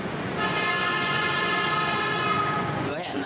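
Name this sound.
vehicle horn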